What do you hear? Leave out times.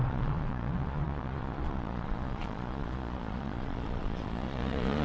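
Street traffic: cars passing along a town street over steady road noise.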